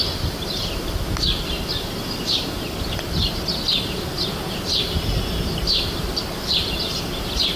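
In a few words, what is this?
bird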